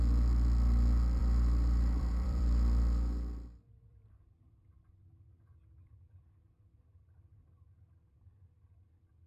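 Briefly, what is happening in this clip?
A boat's motor running steadily under way, with a low, even drone.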